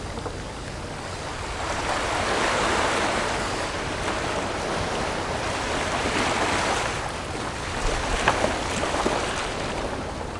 At the beach, Sound of the waves
Zoom H6+ Rode NT4
福建省, Mainland - Taiwan Border, 14 October 2014